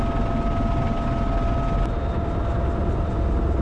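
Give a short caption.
UH-1Y Venom helicopter heard from inside the open-doored cabin: continuous rotor and turbine noise with a steady high whine. The tone of the noise shifts abruptly several times.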